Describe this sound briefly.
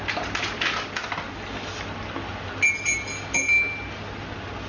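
Kitchen utensils clinking.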